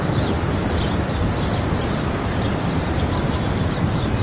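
Steady outdoor ambience: an even low rumbling noise with short high chirps repeating two or three times a second.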